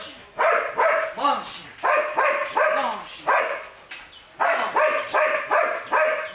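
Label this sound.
dog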